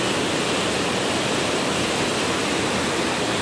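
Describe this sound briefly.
Fast water rushing out below a dam, churning into white water.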